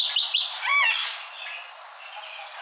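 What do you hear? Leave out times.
Ashy drongo singing: a fast run of short, clipped notes.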